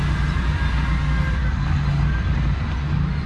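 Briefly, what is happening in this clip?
Ventrac compact tractor's engine running steadily at a constant speed.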